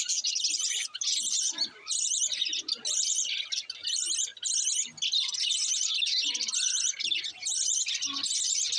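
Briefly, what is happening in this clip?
A flock of budgerigars chattering and warbling together: a dense, unbroken mass of overlapping high chirps.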